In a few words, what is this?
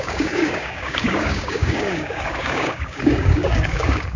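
wind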